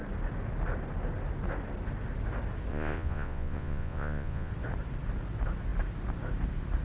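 Steady low rumble of wind and handling on a small camera carried by a running person, with repeated light knocks from the runner's strides.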